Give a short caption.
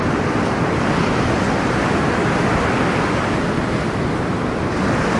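Strong offshore wind buffeting the camera microphone over the steady rush of breaking surf.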